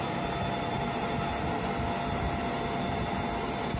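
Iskander missile launcher's machinery running steadily as the erector raises the missile towards vertical: an even mechanical hum with a thin constant whine. A single short click sounds near the end.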